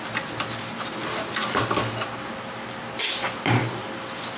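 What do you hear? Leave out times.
Toothbrush bristles scrubbing DeoxIT onto tarnished connector pins of an AMI-Rowe R-88 jukebox amplifier board, in bursts of scratching with a few sharp clicks.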